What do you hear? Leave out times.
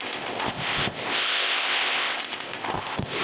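Aerial fireworks.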